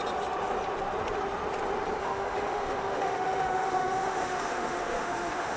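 Electric bike in motion: a steady rush of wind and tyre noise with a faint steady motor whine.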